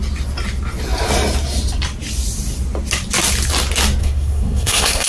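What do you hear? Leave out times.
A tripod stand's legs and centre column being handled and extended.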